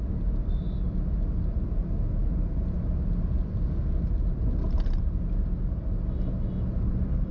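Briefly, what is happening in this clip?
Steady low rumble of a car driving on the road, engine and tyre noise, with brief high-pitched tones a few times.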